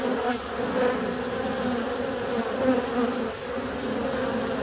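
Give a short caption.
Many honeybees buzzing steadily at a busy hive entrance, a continuous hum with brief louder swells now and then as single bees fly close past.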